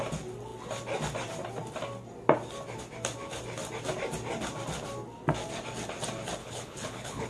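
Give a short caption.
Garlic cloves crushed and ground with a wooden pestle on a plastic cutting board.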